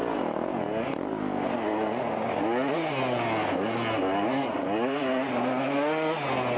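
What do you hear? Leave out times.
2015 KTM 200 XC-W's single-cylinder two-stroke engine under hard riding, revving up and dropping back over and over.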